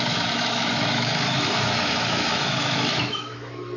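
Sewing machine stitching a seam at speed with a steady, rapid chatter. It stops abruptly about three seconds in.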